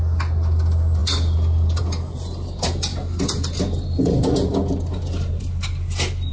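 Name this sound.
bicycle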